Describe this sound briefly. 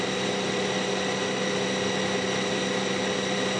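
Forestry mulcher rotor, driven through its belt drive by the carrier's hydraulics, spinning up for a vibration reading during balancing.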